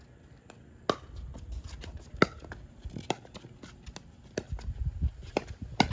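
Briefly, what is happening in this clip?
Pickleball paddles striking a plastic pickleball during a doubles rally.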